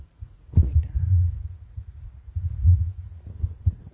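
Handling noise from a live handheld microphone as it is fitted into its stand: dull low thumps and rumbling. There is a sharp knock about a second in and another strong thump near three seconds.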